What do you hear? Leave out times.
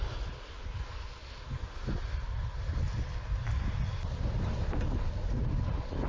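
Wind buffeting the action camera's microphone while riding a bicycle at speed, a constant fluctuating low rumble.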